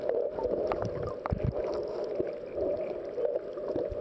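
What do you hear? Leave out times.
Water noise heard underwater through a camera's waterproof housing: a steady muffled rush with scattered sharp clicks and crackles.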